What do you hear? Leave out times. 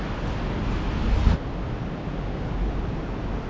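Wind buffeting the microphone.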